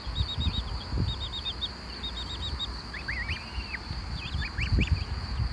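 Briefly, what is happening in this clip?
Young goslings and ducklings peeping.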